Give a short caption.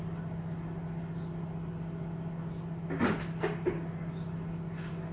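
Refrigerator door being opened.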